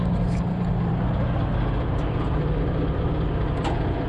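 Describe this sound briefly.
Semi truck's diesel engine idling steadily, with scattered sharp clicks and knocks over it.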